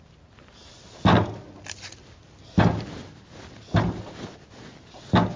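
Four heavy thumps, about a second and a half apart, as a squared maple cant is shifted and knocked into position on the steel bed of a portable sawmill.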